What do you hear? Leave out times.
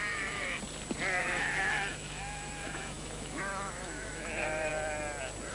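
A flock of sheep bleating, about six wavering calls one after another, some overlapping.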